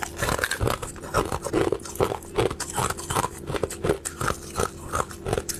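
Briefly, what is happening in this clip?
Thin sheets of clear ice being bitten and chewed close to the microphone: rapid, continuous crunching and cracking. A steady hum runs underneath.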